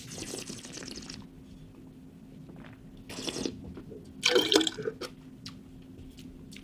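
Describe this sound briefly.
A person sipping red wine to taste it: a few short, soft slurps and breaths as air is drawn through the mouthful, with small wet mouth sounds, over a faint steady hum.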